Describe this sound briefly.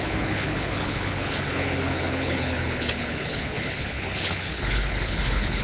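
A motor vehicle engine running steadily close by.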